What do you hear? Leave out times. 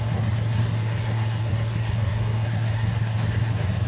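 Steady low engine drone that holds an even level.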